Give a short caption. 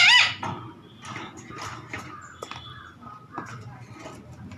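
Rose-ringed parakeet giving short, shrill squawks.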